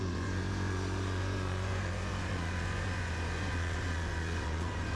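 ATV engine running at a steady, even speed, with a slight shift in its tone about two seconds in.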